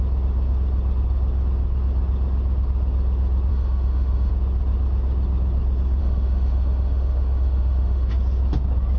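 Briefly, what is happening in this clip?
Tow truck's engine running steadily, its low note shifting a couple of times.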